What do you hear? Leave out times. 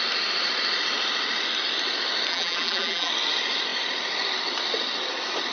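A 1:14.5-scale RC Mercedes-Benz SK 3544 8x8 dump truck running as it drives, a steady high-pitched whine and hiss.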